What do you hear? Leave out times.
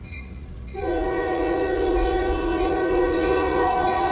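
Diesel freight locomotive sounding its multi-note air horn in three blasts as it approaches a grade crossing.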